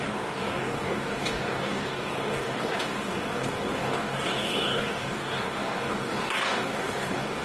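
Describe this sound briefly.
Spinach blanching in water boiling in a frying pan on a gas stove.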